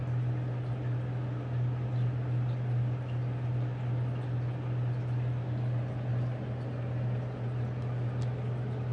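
Small electric fan running: a steady low hum with an even rush of air.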